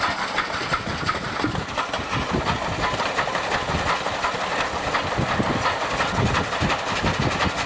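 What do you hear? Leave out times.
Two Durango & Silverton K-28 narrow-gauge steam locomotives, Nos. 476 and 473, passing close by at low speed: a steady hiss of escaping steam over a continuous clatter of rods, wheels and rail joints.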